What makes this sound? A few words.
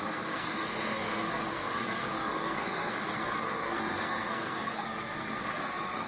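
vacuum cleaner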